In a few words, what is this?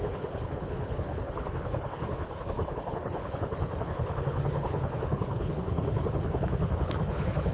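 helicopter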